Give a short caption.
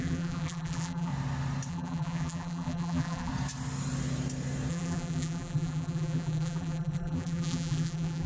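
Metra commuter train standing at the platform with its diesel locomotive idling: a steady low hum that holds throughout, with a few faint knocks on top.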